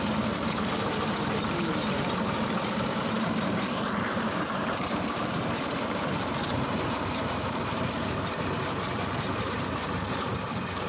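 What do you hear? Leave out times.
Fiat 480 tractor's three-cylinder diesel engine running steadily as it drives a front-mounted reaper through standing wheat.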